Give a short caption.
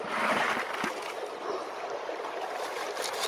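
Stream water rushing steadily through a gold sluice box and over its riffles, with a few sharp knocks.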